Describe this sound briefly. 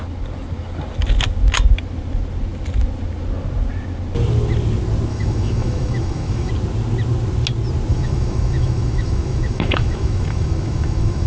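Wind rumbling on the microphone, broken by a few sharp cracks.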